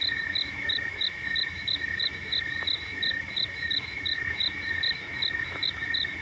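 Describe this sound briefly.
Insects chirping in a steady chorus.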